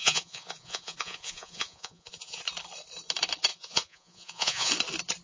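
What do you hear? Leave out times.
A damp sponge scrubbing an oxidised silver plate with a citric acid mixture in rapid back-and-forth strokes.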